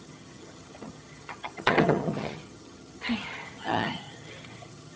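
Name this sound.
laughter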